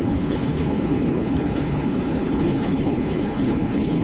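Steady roar of diesel-fired torpedo heaters running, with two or three faint clicks partway through.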